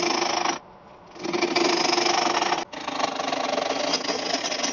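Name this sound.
wood lathe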